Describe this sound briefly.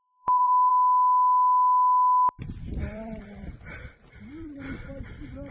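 Censor bleep.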